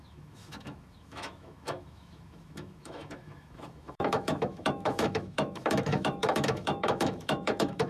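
Ratcheting screwdriver clicking as it backs out the small screws holding a sheet-metal cover panel. There are scattered faint clicks at first, then about halfway a fast, loud run of even clicks.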